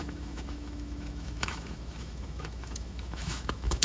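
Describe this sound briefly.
Panini Mosaic football cards handled in a stack, sliding against each other with faint scattered clicks and ticks.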